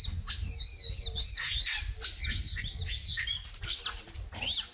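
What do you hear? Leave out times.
Infant long-tailed macaque crying.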